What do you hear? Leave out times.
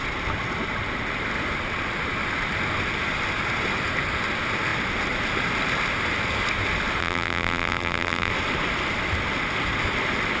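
Rushing whitewater of a river rapid.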